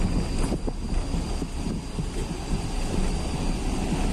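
A car driving slowly along a rough, narrow track, heard from inside the cabin: a steady low rumble of engine and tyres on the uneven road, with some wind on the microphone.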